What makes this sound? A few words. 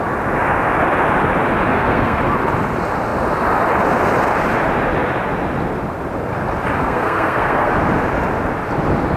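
ocean waves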